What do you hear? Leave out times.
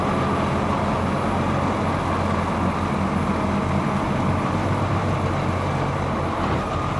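John Deere 7310R tractor's six-cylinder diesel engine running steadily as it pulls a seven-furrow reversible plough through wheat stubble.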